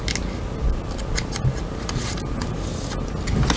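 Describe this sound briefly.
Light handling noises of trading cards and plastic card holders.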